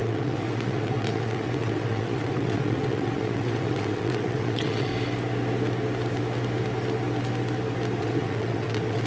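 Bunsen burner flame burning with a steady low hum as it is held under a porcelain crucible, dehydrating copper chloride hydrate. A faint tick about four seconds in.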